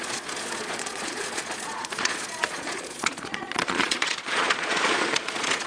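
O-shaped dry cereal poured into a bowl of milk: a dense run of small clicks and rustling as the pieces land on each other, easing off near the end.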